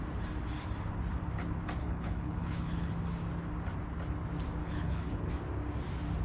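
Steady low engine hum with a few light clicks scattered through.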